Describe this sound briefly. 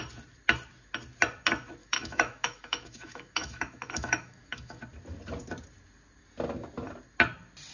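Stone pestle pounding in a stone mortar.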